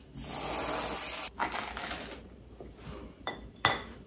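Aerosol whipped-cream can spraying onto waffles: a steady hiss lasting about a second that cuts off suddenly, followed by two light clicks near the end.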